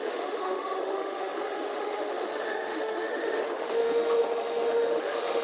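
Moving passenger train heard from an open carriage doorway: a loud, steady rumble of wheels on rails, with a thin steady whine that grows louder about three and a half seconds in.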